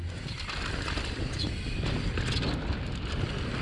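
Wind buffeting the action-camera microphone while a downhill mountain bike rolls fast over a dirt trail, with frequent small clicks and rattles from the bike and the trail surface.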